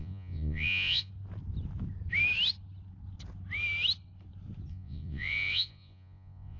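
A man whistling to call a yearling horse: four short whistled notes about a second and a half apart, each holding a pitch briefly and then sliding upward.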